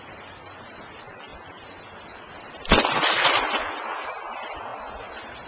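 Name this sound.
revolver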